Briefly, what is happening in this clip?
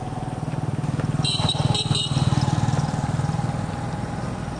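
A motor vehicle engine passing by.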